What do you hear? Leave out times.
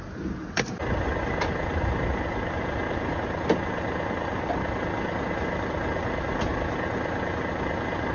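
Steady running of a parked truck.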